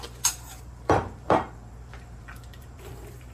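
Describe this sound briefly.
A few sharp knocks and clinks of kitchenware against a frying pan.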